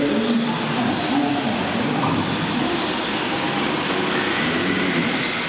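Several rear-wheel-drive radio-controlled drift cars running together in a tandem drift. Their electric motors whine and shift in pitch as they speed up and slow, over a steady hiss.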